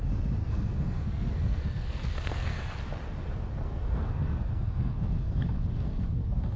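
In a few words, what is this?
wind noise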